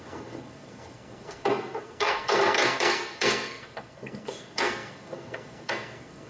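A car door latch assembly clicking and clattering against the sheet metal inside a 1995 Honda Accord's rear door shell as it is worked into place by hand. Irregular sharp knocks and rattles come in bunches, starting about one and a half seconds in.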